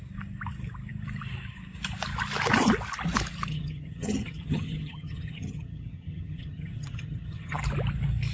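Water splashing and sloshing as macaques swim and move about in a pool, with a burst of louder splashes about two to three seconds in and a few shorter splashes after it, over a steady low rumble.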